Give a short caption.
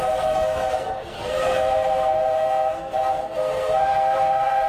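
Steam locomotive whistle sounding in three long blasts in close succession, over the running rumble of the train.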